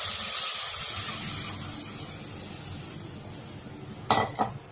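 Milk being poured into an aluminium pot: a rushing, splashing pour that is loudest at the start and gradually fades away over a few seconds.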